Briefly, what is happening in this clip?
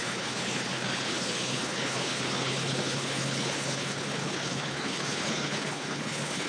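Jet aircraft engines at an airport: a steady rushing noise over a low hum.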